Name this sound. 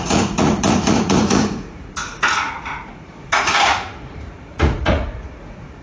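tool knocking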